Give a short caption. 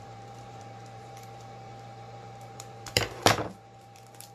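Desk handling sounds of plastic sleeves and card: scattered light taps and rustles.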